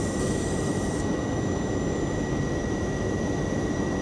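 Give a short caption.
Steady hum and whir of a Dutch NS electric train standing at the platform with its onboard equipment running, a thin high whine held on top of a low rumble.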